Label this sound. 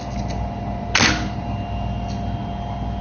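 camera shutter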